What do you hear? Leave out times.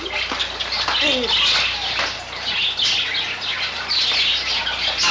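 Kittens mewing over and over in short, high-pitched cries, with a couple of longer calls that fall in pitch.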